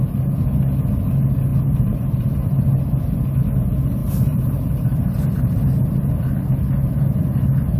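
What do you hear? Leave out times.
A steady low hum, like a small motor or machine running, with no distinct events.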